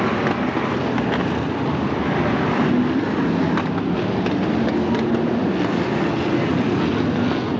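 Several BriSCA stock car engines running hard together as the cars race around the oval track, a steady loud mechanical din with no break.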